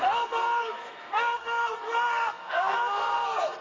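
A fight spectator yelling, about five long high-pitched shouts in a row, over crowd noise in an arena.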